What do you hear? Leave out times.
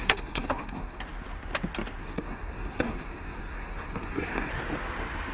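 Irregular metallic clicks and clinks of hand tools and bolts at a Toyota Tacoma's hood hinge bracket.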